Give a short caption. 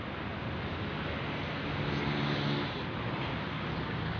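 Steady road traffic noise.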